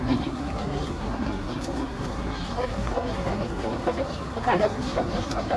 MIC Cathedral yard, A BOY PLAING GUITAR
Moscow Immaculate Conception Catholic Cathedral yard, A boy plaing guitar, Family Day
28 May 2011, 19:45